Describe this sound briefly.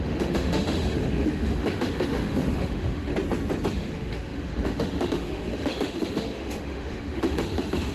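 Freight train rolling past, with a steady rumble and the rapid, irregular clicking of steel wheels over rail joints.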